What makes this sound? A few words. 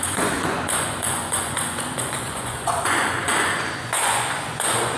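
table tennis ball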